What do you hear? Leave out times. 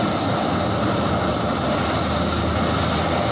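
Oxy-fuel gas torch flame hissing steadily as it heats a rusty steel bar toward red heat.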